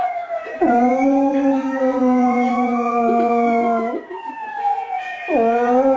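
A dog howling in long, level, drawn-out howls: one lasting about three seconds, then a pause, and a second howl starting near the end. A fainter wail that slowly rises and falls in pitch runs behind the howls.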